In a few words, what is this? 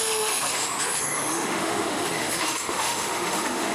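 garbage truck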